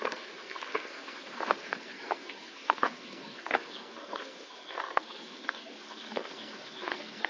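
Footsteps of someone walking on a path, a short crisp step about every two-thirds of a second.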